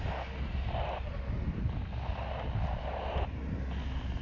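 Fire engine's diesel pump running steadily under load, with the hiss of water spraying from a hose nozzle.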